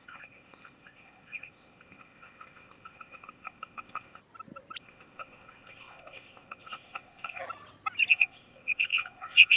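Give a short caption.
Female quail calling.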